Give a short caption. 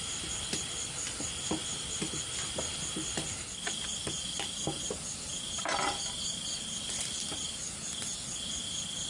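Night insects such as crickets singing.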